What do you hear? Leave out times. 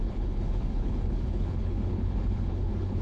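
A car's engine and tyre noise heard from inside the cabin while driving at a steady speed: a constant low rumble with no sudden events.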